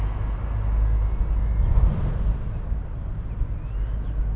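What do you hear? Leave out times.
Small electric RC warbird's motor and propeller whining high in pitch, the pitch wavering up and down as the plane flies about, over a low rumble of wind on the microphone.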